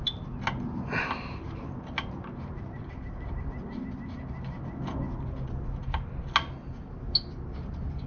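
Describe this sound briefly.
Hand screwdriver driving screws into a snowblower engine's plastic housing, with scattered sharp clicks as it turns. Birds chirp now and then in the background.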